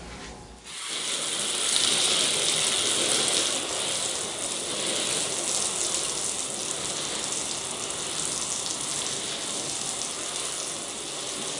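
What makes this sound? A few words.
rug washing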